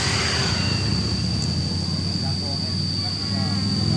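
Steady roadside background noise: a low rumble of traffic with a continuous thin high-pitched whine over it.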